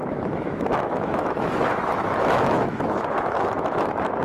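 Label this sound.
wind noise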